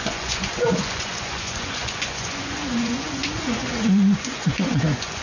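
Heavy downpour falling steadily, with sharp drips hitting close by. In the second half a person's drawn-out, wavering call rises over the rain, loudest a little past the middle.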